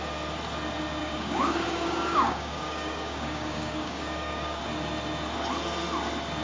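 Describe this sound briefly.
Prusa i3 3D printer printing the first layer of a test print: its stepper motors whine at shifting pitches as the print head moves back and forth, each move ramping up, holding and ramping down in pitch, over a steady low hum.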